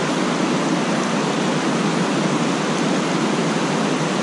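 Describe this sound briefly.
Steady rushing of fast-flowing creek water below a dam: an even, unbroken noise with no changes.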